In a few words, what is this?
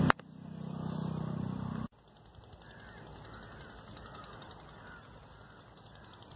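ambience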